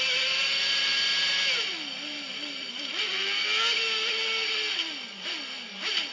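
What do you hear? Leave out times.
Stock car engine heard from an onboard camera, a harsh buzzing note rising and falling as the driver gets on and off the throttle.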